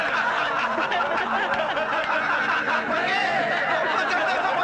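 Several men laughing hard together, cackling and chuckling over one another.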